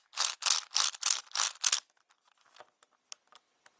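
Moyu Weisu 4x4 speed cube being turned by hand: a quick run of sharp plastic clicks, about three a second, for two seconds, then a few faint ticks. The turning is very clicky, which the owner traces to a piece in the core that is out of alignment because it was screwed in wrong.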